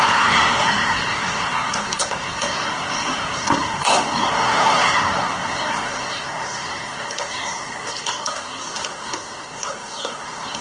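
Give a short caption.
Screwdriver tip clicking and scraping against the steel locknut of a cable connector in a metal electrical box as the nut is driven tight, in scattered sharp metallic clicks.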